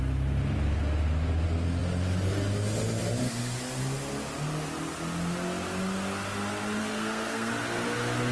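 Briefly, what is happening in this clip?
Volkswagen 1.8T turbocharged four-cylinder with a FrankenTurbo F23 hybrid turbo, making a dyno pull.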